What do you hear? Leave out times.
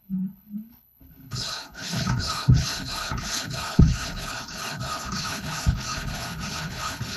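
Sharpening stone on an Edge Pro guided sharpener stroked back and forth along a knife edge.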